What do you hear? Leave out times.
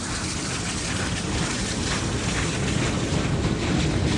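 SY class 2-8-2 steam locomotive working hard up a steep grade.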